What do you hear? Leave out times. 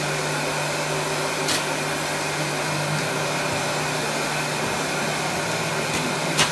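Coal forge blower running steadily, driving air into the fire.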